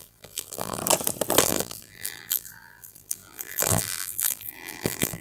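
Toy packaging being handled and pulled apart: a clear plastic tray and cardboard box rustling and crinkling in short spells, with a sharp crack about a second in and another about three and a half seconds in.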